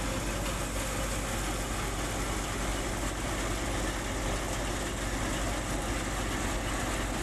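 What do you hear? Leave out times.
Miniature belt-driven wheat thresher running steadily, its drum and pulleys threshing wheat, with a constant low hum under a broad rushing noise.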